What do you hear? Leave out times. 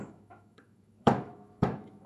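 Scattered metallic clicks and knocks of hand work on a John Deere L118 riding mower's front steering spindle, as it is pushed back up into the axle and its spring clip is put on.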